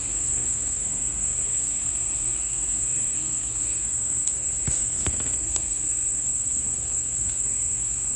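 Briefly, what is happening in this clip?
A steady high-pitched whine.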